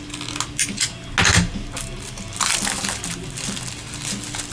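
A few soft, short clicks and crinkling rustles, the loudest about one and a half seconds in, over a faint steady hum.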